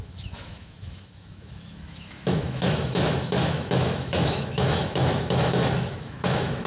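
Hammer nailing: about a dozen steady strikes, two to three a second, beginning about two and a half seconds in, each with a short low ring.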